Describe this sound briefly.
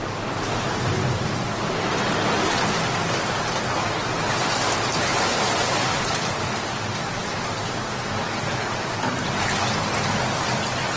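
Steady rain falling on a garden pond and its plants, growing heavier and lighter in slow swells.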